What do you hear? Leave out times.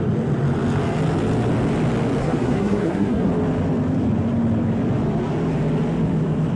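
A pack of BriSCA F1 stock cars' V8 engines racing, loud and continuous, the engine notes rising and falling as the cars accelerate and lift through the bends.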